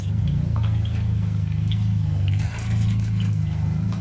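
Banana fritters deep-frying in a wok of hot oil, with scattered crackles and pops over a steady low hum.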